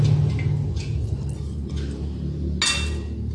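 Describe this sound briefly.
Metal spatula scraping and clinking against a wok as stir-fried cassava leaves are scooped out onto a serving plate: about five separate strokes over a faint low hum.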